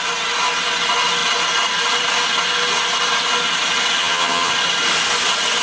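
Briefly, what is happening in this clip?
Barclay 0-4-0 saddle tank steam locomotive standing with steam hissing steadily and loudly, a few faint knocks in the background.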